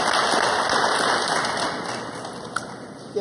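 Audience applause, the clapping thinning out and dying away over a few seconds.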